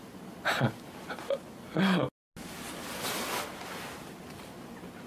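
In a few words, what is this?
cough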